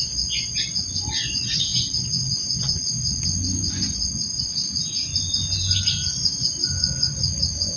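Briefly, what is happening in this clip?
Insects trilling steadily in two unbroken high-pitched tones, with short faint chirps scattered through.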